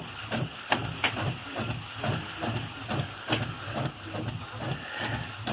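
Epson Expression Premium XP-6000 inkjet printer printing: the print head runs back and forth across the page in a steady, even rhythm of about two to three passes a second, with light clicks.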